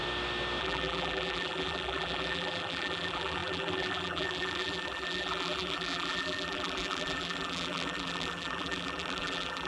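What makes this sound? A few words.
table saw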